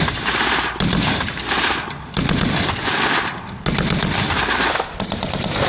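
Vehicle-mounted heavy machine gun firing six short bursts of two to five rounds each, every burst followed by a rolling echo.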